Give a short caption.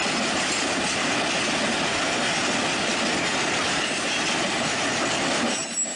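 Log-loaded flatcars of a long freight train rolling past: a steady, loud noise of steel wheels on rail, with short, high wheel squeals now and then.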